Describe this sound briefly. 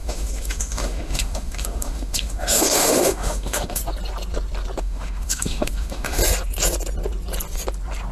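Close-miked chewing and crunching of a mouthful of stir-fried noodles with peanuts, with many small wet clicks throughout.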